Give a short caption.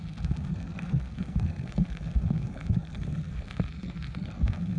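Underwater sound picked up by a submerged camera: a muffled low rumble of moving water with many irregular crackles and knocks.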